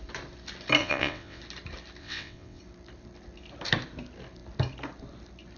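Hard plastic construction-toy bricks clicking and clattering as pieces are handled and pressed together, a handful of sharp clicks, the loudest about a second in and about four seconds in. The pieces are hard to press on.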